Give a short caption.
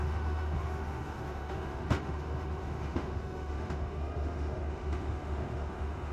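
Heavy farm machinery at a sugar beet harvest, a beet harvester's diesel engine running steadily with a low hum.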